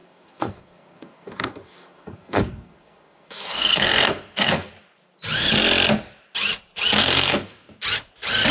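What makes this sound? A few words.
drill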